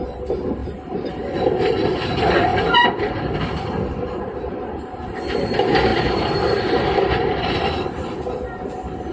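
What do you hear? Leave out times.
A passenger train rolling slowly past at very close range.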